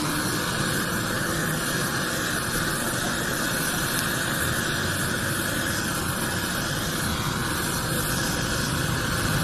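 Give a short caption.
Steady hiss of gas torch flames, a hand-held gas welding torch and a brass heating torch, burning against a steel pipe while brass filler is melted onto it.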